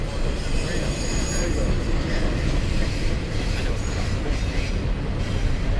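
CSX double-stack container freight train rolling over a bridge: a steady heavy rumble of wheels and cars, with high-pitched wheel squeal coming and going twice.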